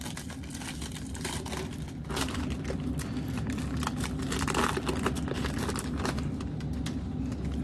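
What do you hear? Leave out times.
Foil wrapper of a Prizm basketball card pack crinkling and tearing open by hand.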